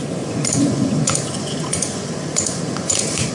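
A few faint, scattered computer mouse clicks against near silence, as fills are applied to one shape after another.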